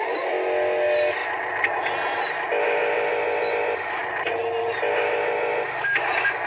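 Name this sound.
RC toy motor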